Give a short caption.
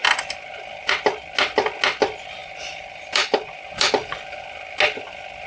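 About twenty sharp clicks, irregular and some in quick pairs, from the controls of a lab bench power supply as its current limit is turned up to drive a 12-volt LED strip light. A faint steady high whine runs beneath.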